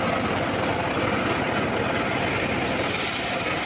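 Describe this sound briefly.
Homemade engine-driven circular sawbench running steadily while its large blade rips a teak log into planks. A higher cutting hiss strengthens and eases several times over the engine's steady running.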